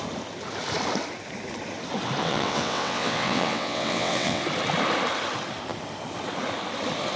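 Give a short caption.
Small Black Sea waves breaking and washing up a sand beach.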